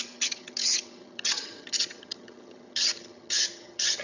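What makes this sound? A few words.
ratchet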